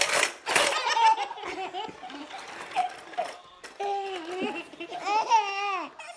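Baby laughing in several short bouts of giggles and belly laughs with brief pauses between, and loud breathy bursts at the start and again near the end.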